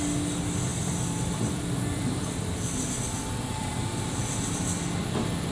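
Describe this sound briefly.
Sany SY365H hydraulic excavator working, its diesel engine running steadily under load.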